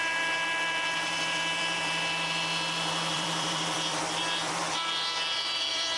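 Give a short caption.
Spindle of a 5-axis CNC router running with a steady whine while its bit cuts wood, the cutting noise loud and continuous.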